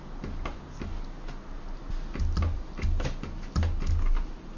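Computer keyboard keystrokes: about a dozen irregular taps, each with a light low thud.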